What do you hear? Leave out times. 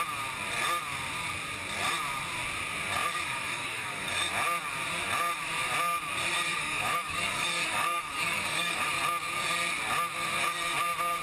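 Racing kart engine heard onboard at close range, revving up and dropping back again and again as the kart is driven hard around a dirt oval.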